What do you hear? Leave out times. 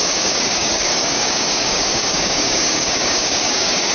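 Dhuandhar waterfall on the Narmada River: heavy water plunging over rock, rushing steadily.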